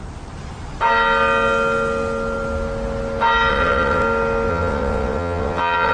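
A church bell struck three times, about two and a half seconds apart. Each stroke rings on and fades slowly over a low rumble.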